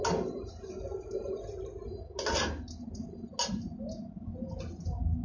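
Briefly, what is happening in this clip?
A metal spatula clinking and scraping against a wok while noodles are stir-fried.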